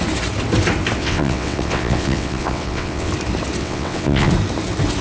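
Water heating in a stainless steel pan toward a simmer: faint, irregular ticking and popping of small bubbles, with a couple of slightly louder clicks about one and a half seconds in and again near four seconds.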